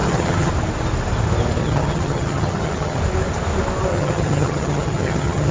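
Steady high-pitched insect buzzing in the vegetation, with a low rushing of ditch water underneath.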